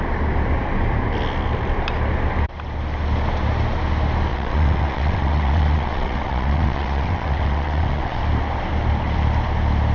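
Catamaran's engine running with a steady low drone while motoring along, with some wind on the microphone. There is a brief break in the sound about two and a half seconds in.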